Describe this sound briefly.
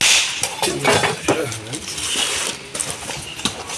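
A coconut being cracked open by striking it.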